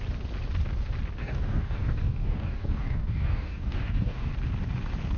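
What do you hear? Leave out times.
Heavy wind buffeting on an action camera's microphone while a mountain bike rides fast downhill over snow and grass, a continuous low rumble that swells and eases, mixed with the bike's riding noise.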